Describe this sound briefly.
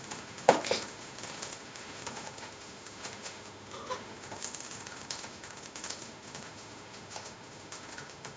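Several people typing on laptop keyboards: a dense, uneven patter of key clicks, with a few louder clicks now and then.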